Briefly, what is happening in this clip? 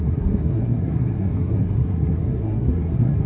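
Steady cabin noise of an Airbus A320 airliner on approach: a loud, even rumble of engines and airflow with a steady hum through it.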